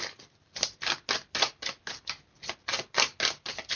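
Tarot deck being shuffled by hand: a quick run of light card clicks and slaps, about four a second.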